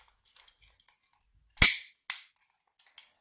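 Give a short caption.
Toy cap-gun revolver firing.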